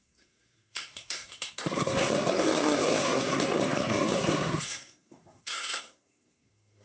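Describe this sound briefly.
1990s McCulloch Pro Mac 700 two-stroke chainsaw being pull-started after sitting unused for seven years: a few quick yanks of the recoil starter.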